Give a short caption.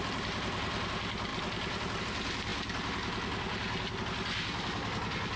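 Engine-driven drum concrete mixer running steadily, its drum turning a load of stone aggregate and concrete.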